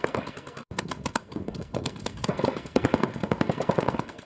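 Paintball markers firing rapid strings of shots, many a second, with a brief break about a second in.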